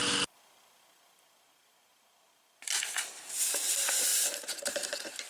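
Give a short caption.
Snowmobile engine running during a ride.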